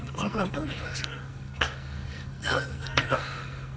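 A man's quiet mumbling and whispering in short fragments over a steady low hum, with one sharp click a little under two seconds in.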